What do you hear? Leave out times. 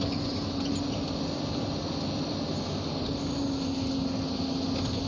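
Excavator engine and hydraulics running, heard from inside the cab, with a steady hum that steps a little up and down in pitch as the bucket is worked, and scattered light clicks and rattles.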